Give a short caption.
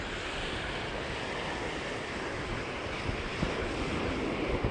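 Ocean surf washing up on a sandy beach, with wind buffeting the microphone in a steady, rumbling rush.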